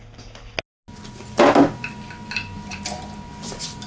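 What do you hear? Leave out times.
Metal clinks and knocks of tools and hardware being handled on a marine V8's exhaust manifold and elbow.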